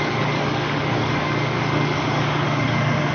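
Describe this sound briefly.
Famot TUM-35 lathe running: a steady mechanical hum from its motor and gearbox, with a faint high whine over it.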